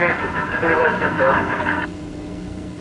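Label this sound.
radio voice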